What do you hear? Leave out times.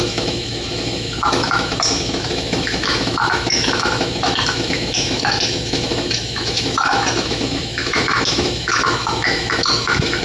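Water bubbling in a cooking pot, with many small irregular pops over a low steady hum.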